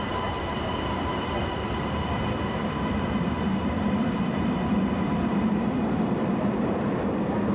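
A JR Hokkaido KiHa 150 diesel railcar pulling out of the station on the adjacent track, its engine running and wheels rolling past at low speed, with a steady rumble that grows stronger partway through.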